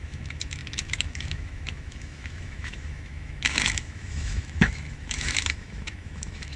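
A white high-top sneaker stepping down on a tiny figurine on a hard, smooth floor: a gritty scuffing crunch, a single sharp click, then another scuff as the shoe moves off.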